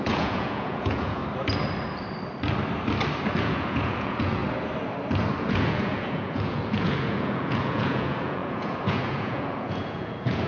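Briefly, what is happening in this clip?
Basketballs bouncing on a gym's hardwood floor.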